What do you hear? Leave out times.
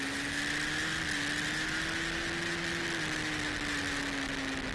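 High-revving sport motorcycle engine heard from on board at speed, with wind rush.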